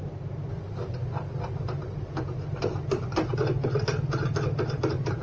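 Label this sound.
angle grinder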